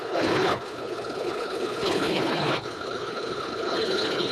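Heng Long Tiger 1 RC tank's onboard sound unit playing its simulated engine through a small speaker, mixed with the whir of the tank's electric drive motors as it pivots on its tracks. The sound swells louder about half a second in and again about two seconds in.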